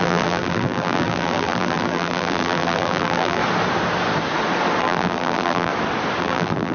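Steady rushing wind noise buffeting the camera microphone outdoors, with road traffic mixed in. It starts abruptly and holds level throughout.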